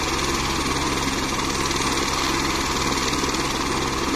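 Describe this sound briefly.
Helicopter idling on the ground with its rotor turning: a loud, steady engine and rotor noise that does not change.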